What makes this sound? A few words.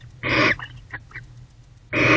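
barn owl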